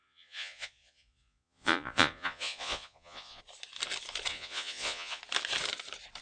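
Thin clear plastic bag crinkling and rustling as it is pulled open and paper sheets are slid out of it. It starts about two seconds in, after a near-quiet moment with a few faint ticks.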